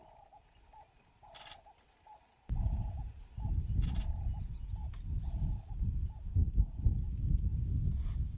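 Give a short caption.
Lion cubs growling and grunting low over a zebra carcass.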